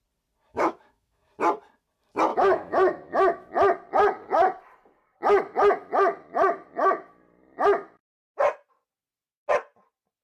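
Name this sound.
dog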